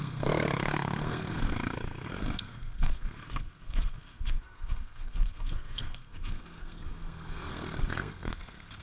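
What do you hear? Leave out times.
Dirt bike engine running on a rough trail, revving up and dropping back several times, with rattles and knocks from the bike over the bumps.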